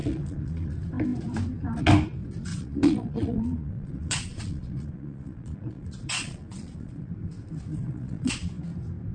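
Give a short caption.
Scissors snipping flower stems.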